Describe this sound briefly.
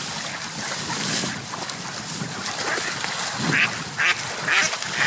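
Mallard ducks quacking.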